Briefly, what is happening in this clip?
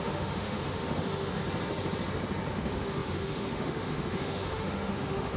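Helicopter engine and rotor running, a loud, constant noise with a fast flutter underneath.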